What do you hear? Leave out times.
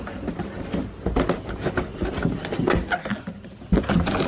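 Cardboard shipping box being opened and handled: irregular scrapes, rustles and sharp knocks as the packaging is pulled about and a boxed caster board is slid out.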